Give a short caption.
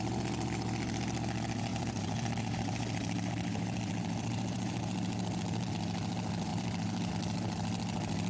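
Supercharged, alcohol-burning big-block Chevrolet engine of a rear-engine dragster idling loudly and steadily on the starting line.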